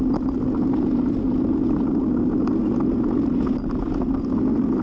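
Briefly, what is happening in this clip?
Steady rumble of wind and road noise on a camera mounted on a moving bicycle.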